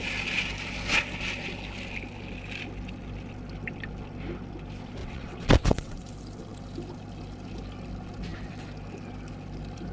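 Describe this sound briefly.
Steady low hum and trickling water from a home aquarium, broken by scrapes and knocks of handling against the tank.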